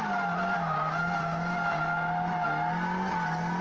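Nissan Silvia S15 drift car's engine, heard from inside the cabin, held at high revs through a drift with the tyres squealing; the engine note drops just after the start, holds steady, and climbs again near the end.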